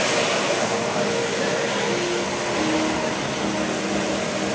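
Jet ski engine running hard to pump water up the hose of a Flyboard, with the steady hiss of the Flyboard's water jets spraying. The engine's pitch steps up and down a little as the throttle changes.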